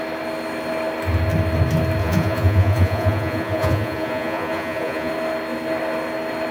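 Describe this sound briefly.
Steady electrical hum with a faint hiss, made of several held tones.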